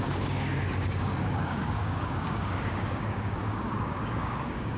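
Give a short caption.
Road traffic passing along a city street.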